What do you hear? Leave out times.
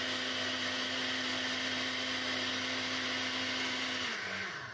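Countertop glass-jar blender running steadily, churning milk, Oreo biscuits and ice cream into a milkshake.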